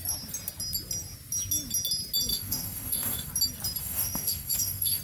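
A zebu cow grazing, tearing and chewing grass in a run of short, sharp, irregular crunches, with high chirping and a low rumble behind.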